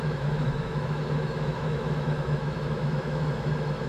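Hydronic coolant heater running with a steady low hum.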